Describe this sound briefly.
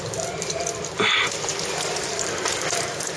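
Water trickling and splashing as it runs into a plastic aquaponics grow bed, with many fine droplet ticks.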